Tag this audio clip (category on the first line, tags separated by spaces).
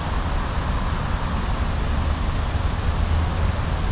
Soundscapes > Nature
phenological-recording alice-holt-forest soundscape field-recording natural-soundscape raspberry-pi meadow nature